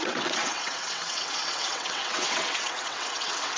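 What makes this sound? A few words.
water tap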